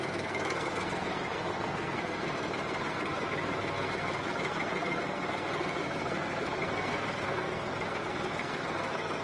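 An engine running steadily at idle, with a dense rapid chugging that holds even throughout.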